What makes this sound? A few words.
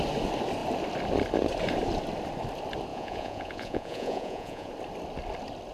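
stream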